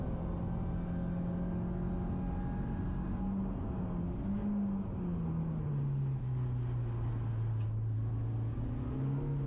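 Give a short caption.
BMW 318ti race car's four-cylinder engine running hard at racing speed.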